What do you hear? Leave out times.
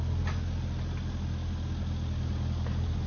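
Kubota KX057 mini excavator's diesel engine running steadily while it tears into a fiberglass boat, with a few sharp knocks and cracks.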